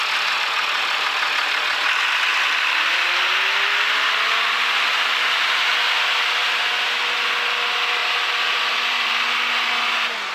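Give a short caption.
Terex SP2010 vibratory roller's diesel engine running steadily, heard up close.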